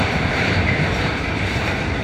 Nolenai, Lithuania, fence in the wind
half abandoned warehouse. metallic fence around it. windy day and contact microphones
Utenos apskritis, Lietuva